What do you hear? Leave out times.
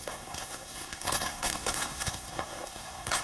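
Plastic shrink-wrap being torn and crinkled off a sealed box of football trading cards, in several short, sharp rips with crackling between them.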